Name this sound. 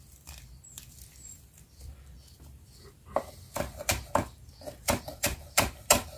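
knife chopping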